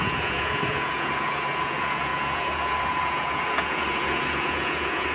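Mobile rock crusher and screening plant running alongside an excavator loading a dump truck: a steady mechanical din with a low throb and a thin steady whine that stops about three and a half seconds in.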